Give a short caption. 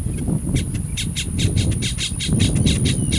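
Boat-tailed grackle fledgling begging while its mother feeds it.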